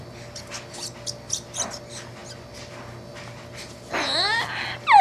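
Rubber squeaky ball squeaking twice near the end, the second squeak louder and falling in pitch, with faint small clicks before.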